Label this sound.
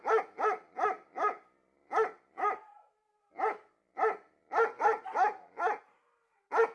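dog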